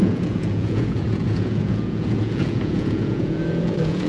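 Daihatsu Copen's 660 cc turbocharged four-cylinder engine running under steady load through a corner, over the hiss of tyres on a wet track.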